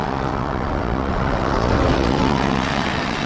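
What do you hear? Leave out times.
Road traffic passing on wet tarmac: several cars go by one after another, each swelling and fading with a hiss of tyres on the wet road.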